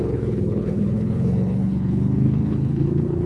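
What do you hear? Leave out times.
2008 Can-Am 800 V-twin ATV engine running close by at low revs as the quad moves off slowly in four-wheel drive.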